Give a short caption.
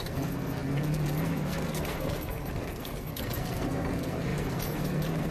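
Off-road rally vehicle's engine heard from on board, its pitch climbing several times as it accelerates up through the gears over rough grass, with a steady run of knocks and rattles from the bumpy ground.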